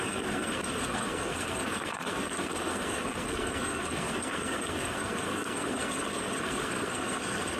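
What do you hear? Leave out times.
Steady rushing of a shallow, rocky river flowing.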